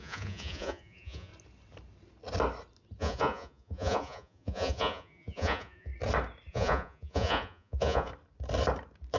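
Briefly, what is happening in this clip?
Kitchen knife chopping onion on a wooden cutting board.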